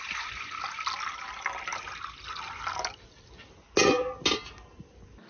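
Water poured from a steel pot into a steel bowl, a splashing trickle for about three seconds. About a second later come two loud metallic clanks with ringing, half a second apart, the first louder, as the steel vessels are knocked or set down on concrete.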